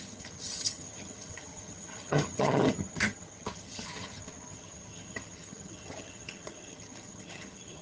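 Scissors snipping a piece off a roll of tape, then a short clatter of sharp knocks about two seconds in as the scissors and roll are put down on the table, followed by faint handling of the small tape piece.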